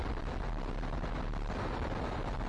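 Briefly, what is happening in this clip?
Wind buffeting the microphone, loud and steady, with the most weight in the deep low end.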